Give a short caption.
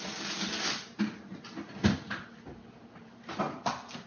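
Household handling noises.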